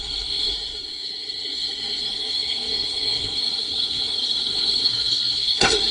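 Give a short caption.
Steady, high-pitched trilling chorus of night insects such as crickets, over a faint hiss of insects dry-frying in a wok. A single sharp knock.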